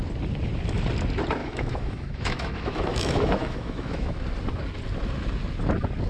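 Wind buffeting an action camera's microphone as a Marin Alpine Trail Carbon 2 mountain bike rolls fast down a dry dirt trail, the tyres crunching over loose dirt and the bike rattling. Brief harsher scrapes come about two and a half and three seconds in, and again near the end.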